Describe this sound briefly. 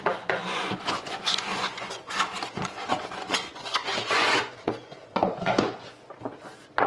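An Upper Deck hockey card box being unsealed and opened by hand: irregular rustling, scraping and rubbing of the wrapper and cardboard, in short bursts with brief pauses.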